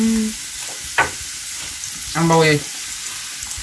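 A woman makes two short wordless hums, the first just after the start with a rising pitch and the second about two seconds in, over a steady hiss. A single light knock falls between them.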